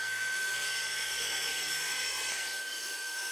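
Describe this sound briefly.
Saker mini handheld cordless vacuum cleaner running steadily: a high whine over a rush of air as its nozzle is held to leaves to suck up a beetle. It is running on a low setting, not strong enough to pull the beetle in.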